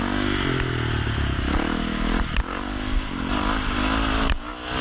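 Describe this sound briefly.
Dirt bike engine running under way, its pitch climbing and falling again and again as it revs, with short sudden drops in between.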